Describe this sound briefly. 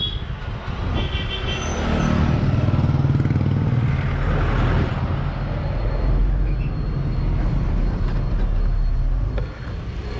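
Bus engine running and road noise from a moving bus, heard through its open window.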